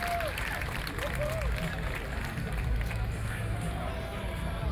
Taipei EXPO Park - Taiwan rock band Fair
Zhongshan District, Taipei City, Taiwan, 27 October 2012, 16:28